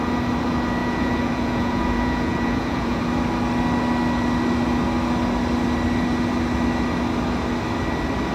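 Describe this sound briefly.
Robot vacuum cleaner running: a steady whir of its suction fan and brush motors, with a steady low hum under it.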